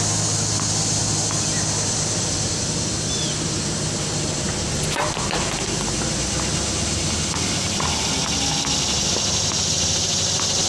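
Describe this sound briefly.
Tennis serves on a hard court.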